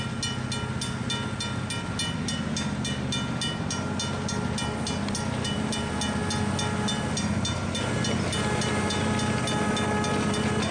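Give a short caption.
A ride-on 7.5-inch gauge miniature train approaching on its track. Its locomotive's motor runs with a steady whine and a low hum, over rapid, even clicking, and the sound grows louder as the train nears.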